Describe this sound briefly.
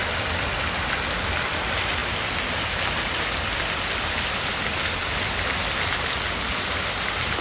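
Water from a tiered stone fountain splashing steadily into its basin, a continuous hiss.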